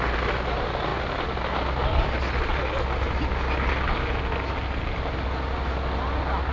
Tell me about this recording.
Firecrackers and fireworks, Traffic sound, Baishatun Matsu Pilgrimage Procession